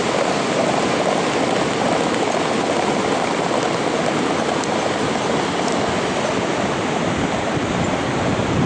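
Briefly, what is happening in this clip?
Steady rushing noise of wind on the microphone mixed with surf, with no distinct hoofbeats standing out.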